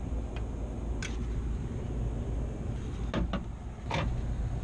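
Sharp knocks and clicks of hand and tool work inside a bare car door, where the window glass is being handled: a faint click about a second in, two loud knocks close together a little after three seconds, and one more about a second later, over a steady low hum.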